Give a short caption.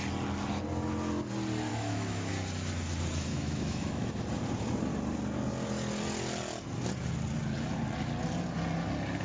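Dirt-track race car engine running hard around the oval, its pitch rising and falling again and again as it speeds up on the straights and backs off into the turns.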